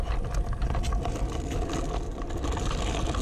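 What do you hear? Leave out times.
Stunt kick scooter's wheels rolling over rough asphalt.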